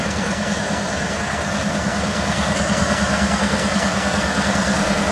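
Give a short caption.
Norfolk Southern GE diesel-electric freight locomotives running as they roll past, the engine sound growing louder as they come closer, with a couple of sharp wheel clicks over the rails.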